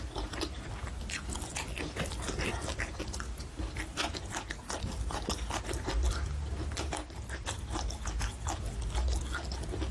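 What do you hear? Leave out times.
Close-miked chewing of a mouthful of food.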